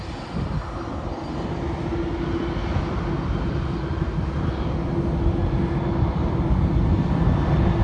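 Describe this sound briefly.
Airbus A330 airliner's jet engines at taxi power as it rolls past.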